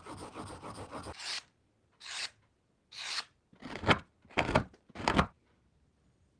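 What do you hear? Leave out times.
A woodworking hand tool scraping and rubbing on wood. A few light clicks come first.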